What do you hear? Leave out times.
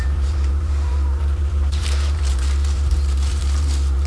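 A steady low hum throughout, with scattered rustling and crinkling as hands handle wafer-paper ruffles and a fondant skirt.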